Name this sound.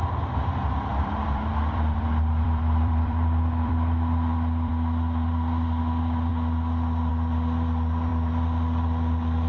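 boat engine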